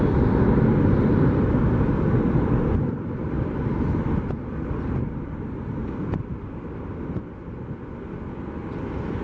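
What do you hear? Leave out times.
Boeing 777-200 twin jet engines at takeoff thrust, a loud steady roar as the airliner lifts off and climbs away.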